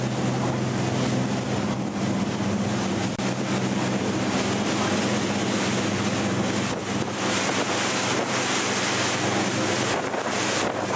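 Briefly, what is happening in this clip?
Ferry engine running at steady cruising speed, a low drone under the rush of wake water.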